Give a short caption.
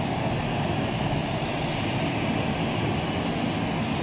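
Twin turbofan engines of an Airbus A320-family airliner running at taxi power: a steady jet roar with a thin high whistle.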